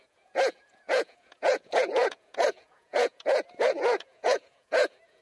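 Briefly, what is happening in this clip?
A large shepherd-type dog on a leash barking aggressively at a protection-training decoy.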